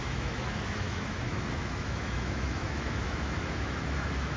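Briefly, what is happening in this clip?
Steady city street traffic noise.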